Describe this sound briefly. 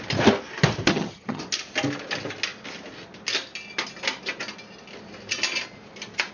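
An open steel desktop PC case being handled.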